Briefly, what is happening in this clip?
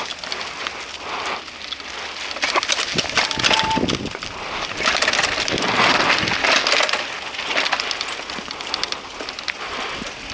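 Mountain bike riding fast down a dirt singletrack covered in dry leaves: the tyres crunch and crackle over leaves and dirt, and the bike rattles, with irregular sharp knocks as it hits bumps.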